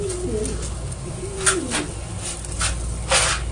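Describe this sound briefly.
Racing pigeons cooing in their loft: several low, warbling coos, with scattered sharp clicks between them.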